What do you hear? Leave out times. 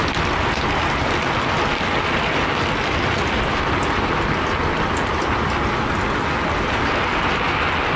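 Steady rain: an even hiss of rainfall with scattered drop ticks and slow, gentle swells, the masking bed laid over quiet subliminal affirmations.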